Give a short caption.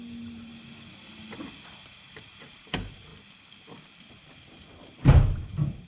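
Electric fuel pump switched on with a click, running to pressurize newly fitted fuel rails and injectors for a leak check.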